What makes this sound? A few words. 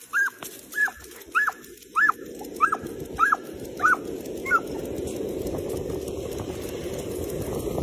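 dog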